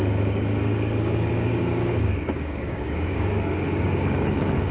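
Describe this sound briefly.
Triumph Tiger Explorer XRx motorcycle's three-cylinder engine running on the road with wind and road rush.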